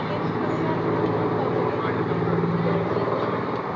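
Spectators' voices and shouts around a running track during a hurdles race, over a steady low hum.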